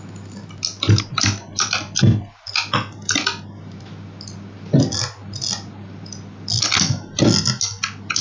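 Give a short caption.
Razer Huntsman Mini keyboard keys pressed in fast flurries of clicking keystrokes.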